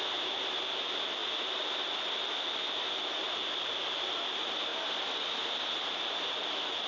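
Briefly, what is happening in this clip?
Vertical wind tunnel of an indoor skydiving simulator running at flying speed: a loud, steady rush of air driven up through the flight chamber, with a steady high whine over it.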